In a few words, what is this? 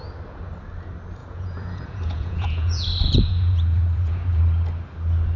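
songbird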